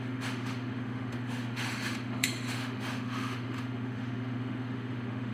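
A steady low hum runs throughout, with soft scraping and one light click about two and a half seconds in as a metal spoon spreads pizza sauce across a soft bread bun.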